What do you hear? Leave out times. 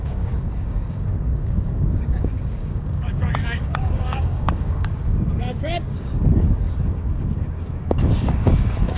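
Steady low rumble of wind buffeting a chest-mounted GoPro's microphone.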